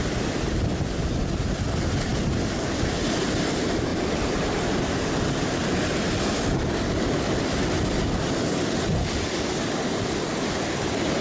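Heavy surf breaking on rocks: a steady, loud rush of churning whitewater from a rough sea swell.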